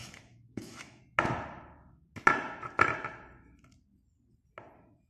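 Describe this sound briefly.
Broken slate pencil pieces and chalky shavings clattering and crunching as a hand stirs and scoops through them in a tub, in several bursts with short pauses.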